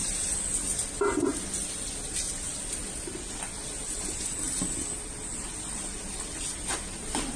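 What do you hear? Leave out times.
Eggs frying faintly in a metal pan over a wood fire, under a steady high hiss.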